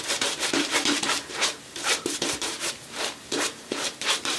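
Large, dense badger-hair shaving brush being worked over the face, a soft irregular run of bristly brushing strokes and crackling lather. The lather is thin.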